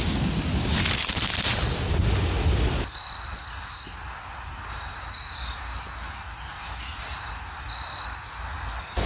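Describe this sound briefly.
A raw Japanese knotweed shoot is handled and snapped among dry leaves.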